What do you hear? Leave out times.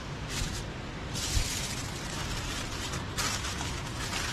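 Aluminium foil crinkling faintly in short spells as it is folded by hand around fish.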